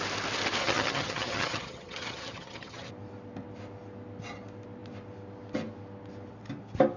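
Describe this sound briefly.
Sawdust pouring from a plastic sack into a stove's metal feed hopper.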